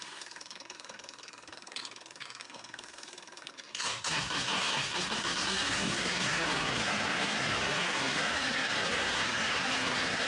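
Kioti compact tractor's diesel engine being started with the key: after a faint steady hum and a click, it cranks about three and a half seconds in, catches and settles into a steady idle.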